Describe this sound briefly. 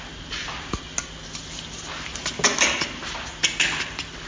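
Quick sharp clicks and taps of a baby monkey's hands and mouth on a plastic milk bottle as it grabs at the cap and sucks.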